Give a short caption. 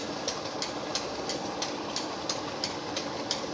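A single-cylinder engine idling steadily.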